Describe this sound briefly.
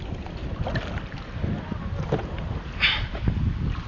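Wind buffeting the camera microphone as a low, steady rumble, with scattered brief clicks and knocks from handling and footsteps.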